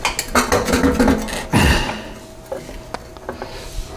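Snowblower auger being twisted and tugged by hand on its shaft: a quick run of light metallic clinks and rattles from about half a second to a second in, a louder scrape about one and a half seconds in, then a few faint clicks.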